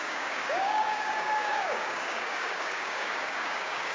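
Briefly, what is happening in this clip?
A crowd applauding steadily.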